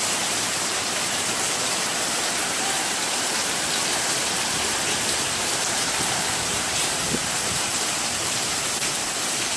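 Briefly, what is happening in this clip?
Steady heavy rain falling, an even hiss without a break.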